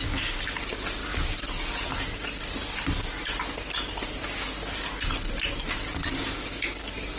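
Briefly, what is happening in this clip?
Close-miked eating with the hand: a man chewing and smacking on mouthfuls of rice and curry, with many short sharp mouth clicks and the squish of fingers mixing rice on the plate.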